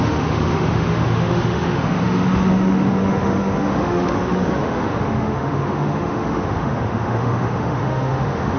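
Steady road traffic: cars driving past, a continuous rush of engine and tyre noise with a low engine hum under it.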